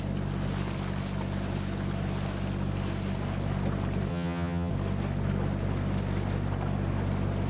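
Fishing boat's engine running steadily at a constant pitch, with a steady hiss of water and wind over it.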